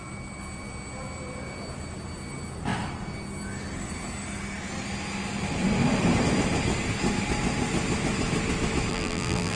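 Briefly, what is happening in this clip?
Industrial panel saw cutting chipboard sheets into parts.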